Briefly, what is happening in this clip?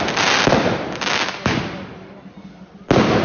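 Aerial firework shells bursting in quick succession: sharp bangs over a dense crackle.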